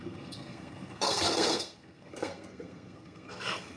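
Stainless steel wok lid and metal spatula clattering against a wok: one loud rasping scrape about a second in, then a few lighter clinks as the braised goufu is stirred.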